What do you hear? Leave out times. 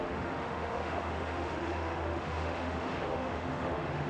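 Military helicopters flying low overhead: a steady rotor and engine drone.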